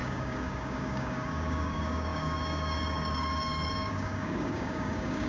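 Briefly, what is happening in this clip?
CNC lathe turning under flood coolant: a steady splashing rush of coolant over the spinning workpiece with the machine's hum beneath.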